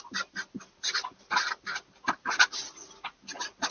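Felt-tip marker writing block capitals on paper: a faint, quick, uneven run of short strokes.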